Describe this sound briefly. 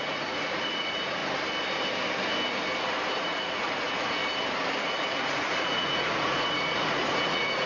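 Ricardo diesel engine of a 250 kW open-frame generator set running steadily.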